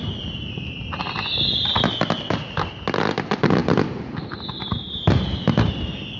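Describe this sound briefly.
Fireworks display: aerial shells bursting one after another in a dense run of loud bangs and crackles.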